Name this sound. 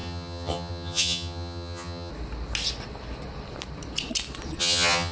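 fabric rustling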